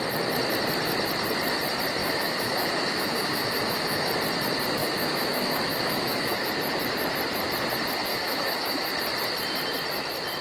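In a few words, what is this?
insects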